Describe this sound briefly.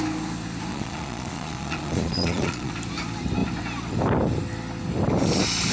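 Tata Hitachi hydraulic excavator's diesel engine running steadily.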